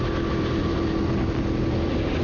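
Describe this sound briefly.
Go-kart engine heard from the driver's seat, its pitch climbing on the straights and dropping into the corners as the kart laps the track.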